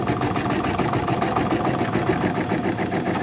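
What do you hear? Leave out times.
Metal lathe running, turning down a metal workpiece with the cutting tool.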